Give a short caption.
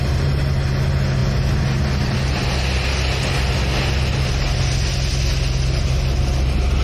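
A tipper truck's diesel engine running steadily while its raised body tips out a load of crushed stone, with a hissing rush over it that swells and fades a couple of times.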